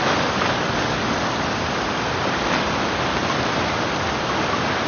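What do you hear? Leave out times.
Steady rush of a flowing river.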